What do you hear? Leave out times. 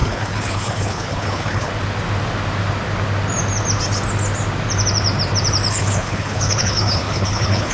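A small songbird singing.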